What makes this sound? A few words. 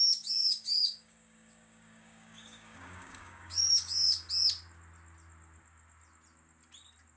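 prinia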